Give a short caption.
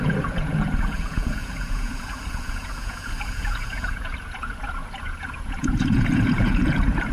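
Scuba diver breathing underwater through an open-circuit regulator: a hiss on each inhale.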